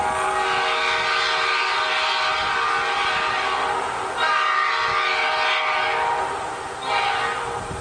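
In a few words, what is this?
train horn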